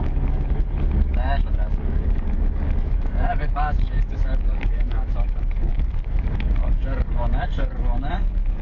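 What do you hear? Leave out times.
Car engine and road noise heard inside the cabin while driving, a steady low drone.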